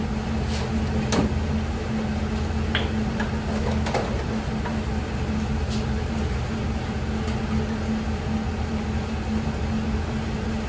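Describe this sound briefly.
A steady mechanical hum, with scattered clicks and knocks of metal parts on a truck-mounted snowplow frame being handled.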